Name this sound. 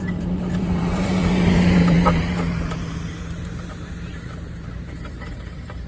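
motor vehicle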